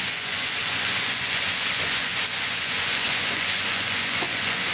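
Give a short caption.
Pork, cabbage and bean sprouts sizzling steadily in a frying pan as they are stir-fried, with a few light clicks scattered through.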